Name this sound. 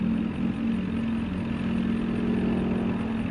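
aircraft engine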